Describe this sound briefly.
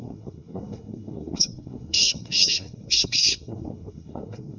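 Male black francolin (kala teetar) giving its territorial call.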